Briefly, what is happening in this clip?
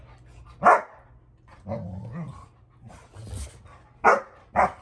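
Rottweilers, an adult and a puppy, squabbling over a toy.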